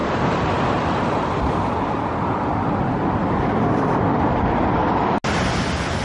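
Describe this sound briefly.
Surf washing onto a rocky, sandy shore with wind on the microphone.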